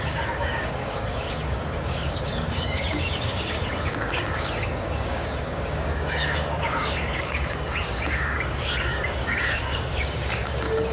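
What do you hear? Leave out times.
Birds calling and chirping, with many short scattered calls, over a steady high-pitched hum and a low rumble.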